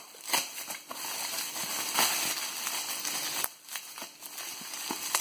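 Plastic bubble wrap crinkling and rustling as it is handled and unwrapped by hand, in irregular surges, with a sharp click right at the start.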